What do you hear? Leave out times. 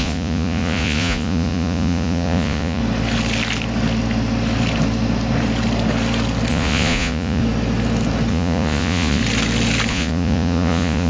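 Water and air spurting and splashing out of a borehole in irregular surges during airlift cleaning, the first flushing of the well before a pump is fitted, over a steady engine drone from the running machinery.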